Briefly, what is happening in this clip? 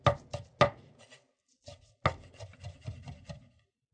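Chef's knife slicing rolled-up herb leaves into thin strips on a wooden cutting board.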